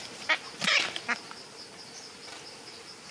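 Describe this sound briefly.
Red-breasted parakeet in its tree-hole nest, stirring and flapping.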